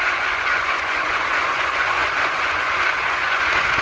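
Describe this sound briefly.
Steady rolling noise of wheels on asphalt during a fast downhill descent, with a faint whine that slowly sinks in pitch over most of the stretch.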